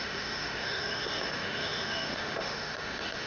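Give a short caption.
Birds chirping.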